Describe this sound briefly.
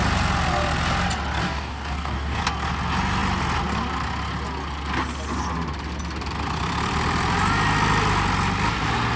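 New Holland TS90 tractor's diesel engine running under load while pushing soil, its note rising and falling as the revs change.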